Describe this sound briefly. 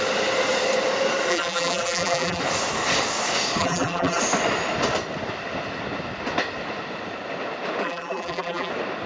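Electric commuter train running along a station platform with a steady rush of wheel and rail noise.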